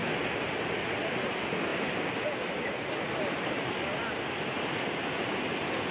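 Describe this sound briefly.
Steady rushing of a muddy flash flood in a wadi, the torrent pouring through its channel and churning around a small bridge. The sound changes character a couple of times.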